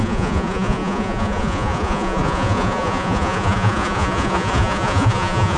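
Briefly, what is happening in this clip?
Busy city street traffic: car and motorbike engines running and vehicles moving close by in a steady wash of noise.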